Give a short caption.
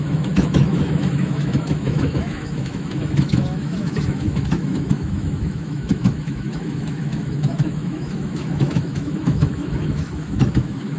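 Miniature railway train running, heard from on board.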